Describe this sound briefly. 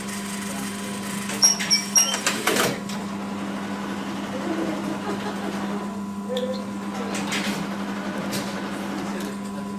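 Industrial lockstitch sewing machine stitching a fabric face mask over a steady electric hum, with a few sharp clicks and short clattery bursts.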